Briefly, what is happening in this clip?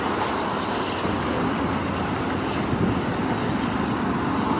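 Canadian Pacific diesel freight locomotives running steadily as the train approaches.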